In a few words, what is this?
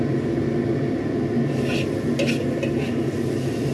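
wok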